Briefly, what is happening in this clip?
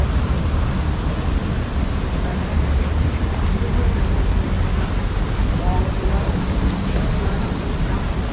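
A steady, high-pitched chorus of insects in the trees, with a low rumble of wind on the microphone underneath.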